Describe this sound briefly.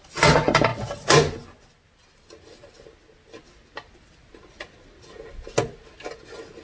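Large plastic plates of a Giffin Grip trimming attachment clattering as they are handled.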